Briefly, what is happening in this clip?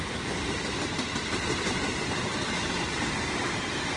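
A JR 205-series electric commuter train pulls out of the station, its wheels rumbling and clacking while the motor whine climbs in pitch.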